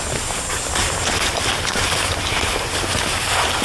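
Footsteps on dry, leaf-strewn ground, irregular steps from about a second in, over a steady low rumble.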